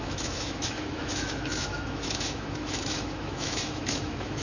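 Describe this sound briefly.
Kitchen knife shaving the skin off a bottle gourd: a long run of short scraping strokes, one after another.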